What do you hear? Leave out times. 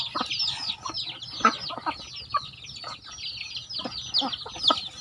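A flock of chickens and chicks feeding, clucking and peeping in a dense, continuous chatter of short high calls.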